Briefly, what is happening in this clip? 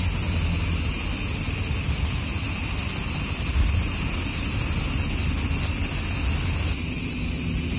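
Loud chorus of cicadas singing, a steady unbroken high-pitched drone. A low rumble runs underneath.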